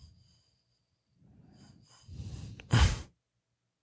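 A person breathing out heavily, close to the microphone: soft breathy rushes that build to one short, loud gust of breath about three seconds in.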